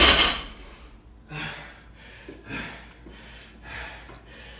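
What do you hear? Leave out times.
A loaded barbell with rubber bumper plates set down hard on a rubber floor mat during deadlift reps.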